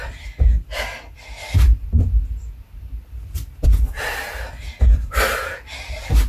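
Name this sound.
burpees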